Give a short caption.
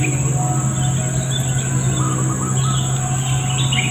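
Forest ambience: a steady high-pitched insect drone, with short bird chirps scattered throughout, over a low steady hum.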